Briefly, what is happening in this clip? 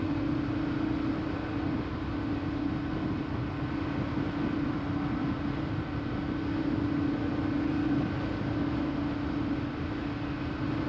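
Honda CB400 Super Four's inline-four engine running at a steady, high cruising pitch over a constant rush of wind and road noise, as heard from the moving bike.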